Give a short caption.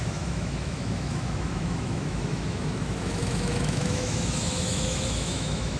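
Go-karts lapping an indoor track: a steady low rumble throughout.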